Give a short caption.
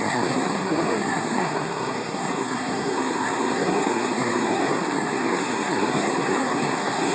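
Heavy storm-surge surf breaking and washing up a long beach: a steady rush of water that swells and eases slowly as the waves come in.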